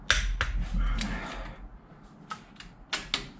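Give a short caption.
Click-type torque wrench on the cylinder head bolts of a Datsun L16 engine.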